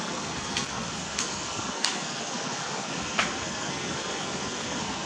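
Steady wind buffeting the microphone over the wash of ocean surf. A few faint ticks sound over it.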